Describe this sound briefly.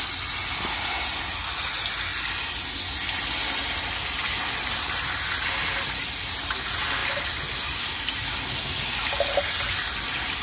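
Kitchen faucet spraying water onto raw rice in a plastic colander, rinsing it, with the water draining through into the sink.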